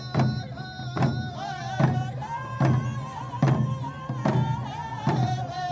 Financial District, San Francisco, CA, USA - drum circle performed by tribesman from Bay Area as a part of a protest rally against Keystone pipeline